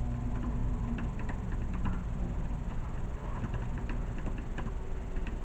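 Computer keyboard being typed on in short, irregular runs of light clicks, over a low steady hum.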